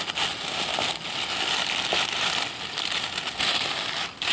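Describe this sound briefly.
Dry oak leaves and grass rustling and crackling as a hand clears the leaf litter around a porcini mushroom and pulls it from the ground. The rustling comes in several bursts.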